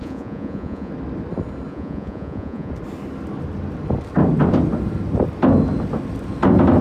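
Diesel terminal tractor running steadily as it tows a loaded roll trailer. In the second half there are several loud, rough bursts of noise.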